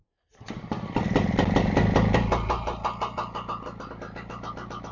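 Rotax 185 engine starting with the choke on: it fires about half a second in, runs up loudly for a couple of seconds, then settles into fast, slightly uneven running. The owner judges it overchoked and flooded.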